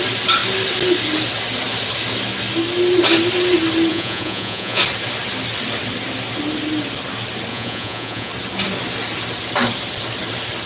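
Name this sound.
hiss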